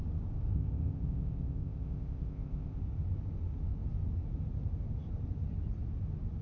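Steady low rumble of an Airbus A380's four Rolls-Royce Trent 900 engines at climb power, together with airflow noise, heard inside the cabin during the initial climb after takeoff.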